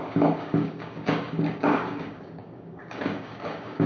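Knife sawing through a crusty baguette on a wooden cutting board: a run of crunching strokes, about two a second, with a short pause a little past the middle.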